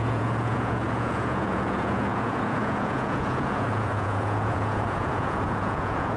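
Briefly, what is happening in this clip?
Steady road traffic noise from a multi-lane city street: a continuous rush of cars and pickup trucks, with a low engine hum that shifts in pitch as vehicles pass.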